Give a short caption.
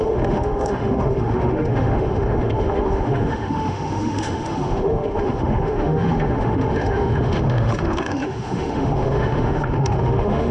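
Underwater sound of a diver's breathing: exhaled air bubbling and gurgling from the regulator in repeated swells.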